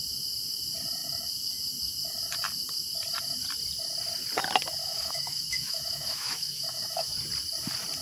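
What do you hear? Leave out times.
Crickets trilling steadily.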